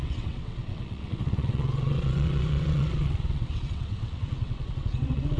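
Motorcycle engine running steadily with a fast, low pulsing exhaust note. A faint tone rises and falls about two seconds in.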